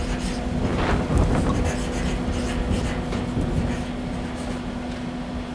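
Felt-tip marker writing on a chart-paper easel pad: short scratchy strokes, busiest in the first half, over a steady low hum.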